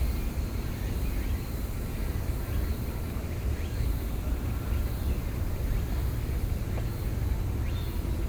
HutoushanPark, Taoyuan City - soundwalk
walk in the Park, Sony PCM D50 + Soundman OKM II
Taoyuan City, Taoyuan County, Taiwan, September 2013